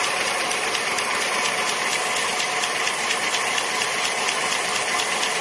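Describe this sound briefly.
Industrial paper die-cutting machine running with a steady, rapid mechanical clatter over a strong low hum.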